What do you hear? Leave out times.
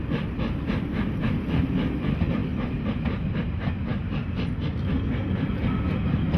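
A steam-hauled passenger train passing close by, hauled by GWR Manor 4-6-0 7828 Odney Manor.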